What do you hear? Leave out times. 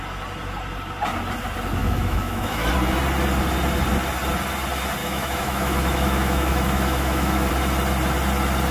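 Kubota combine harvester's diesel engine running.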